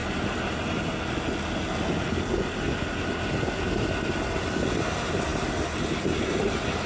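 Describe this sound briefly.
Motorcycle engine running steadily while riding along, mixed with road and wind noise.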